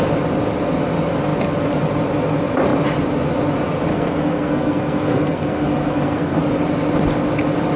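Steady low electrical hum from a large washing machine's open control cabinet, with a single knock about two and a half seconds in and a quick run of sharp metallic clicks near the end.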